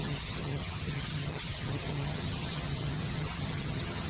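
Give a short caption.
Floodwater released through the dam's spillway gates, rushing and crashing over boulders, loud and unbroken, with a deep, steady rumble.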